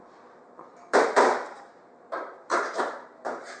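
Knocks and clatter on a stainless steel mixing bowl: two sharp knocks about a second in as a cup of sugar is emptied into it, then a run of clanks as the bowl is set onto the stand mixer.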